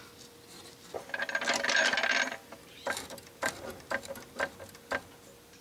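Socket ratchet clicking while the exhaust pipe flange nuts are run down on the manifold studs: a quick run of clicks about one and a half seconds in, then a handful of separate clicks.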